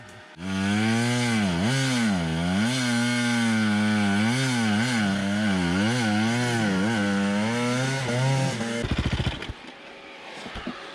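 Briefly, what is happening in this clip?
Dirt bike engine revving up and down again and again as the bike is ridden.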